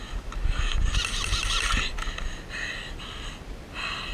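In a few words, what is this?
airsoft gun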